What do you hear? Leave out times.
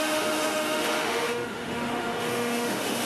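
Homemade jointer running and cutting rough hardwood boards pass after pass: a steady motor whine under the rasp of the wood on the cutter, with short lulls between passes.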